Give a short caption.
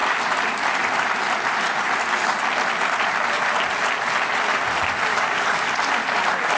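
Large audience applauding steadily: a sustained, unbroken round of clapping.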